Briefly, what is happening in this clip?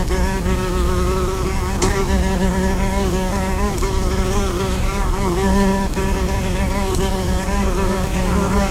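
Many wasps buzzing together inside a plastic-bottle wasp trap, a dense, steady hum that wavers in pitch as the trapped wasps beat their wings.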